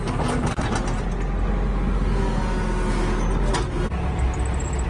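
Backhoe loader's diesel engine running with a steady low rumble, now brought to life to power the digging arm's hydraulics. There are a couple of sharp metallic clanks about half a second in and again near the four-second mark, and the engine note shifts a little at that second clank.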